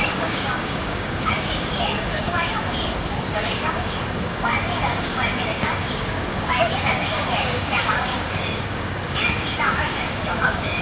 Broadcasting vans, Next to the street, Play basketball, Market consolidation sounds, Rode NT4+Zoom H4n